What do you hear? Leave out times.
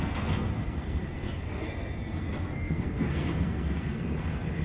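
Double-stack intermodal freight train's well cars rolling past close by: a steady, heavy rumble of steel wheels on rail with scattered clicks over the rail joints, and a thin, high wheel squeal that fades and returns.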